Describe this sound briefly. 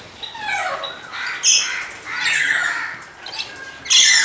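Parrots in aviary cages squawking: a string of separate calls, some sliding down in pitch.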